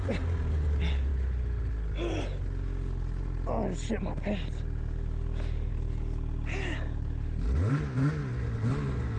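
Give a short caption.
Ski-Doo Summit 850 mountain snowmobile's two-stroke engine revved in repeated throttle bursts while pushing through deep powder, its pitch climbing quickly and falling away again.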